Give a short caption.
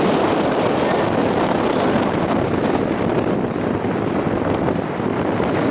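A boat under way at sea: a steady rush of water along the hull mixed with wind buffeting the microphone.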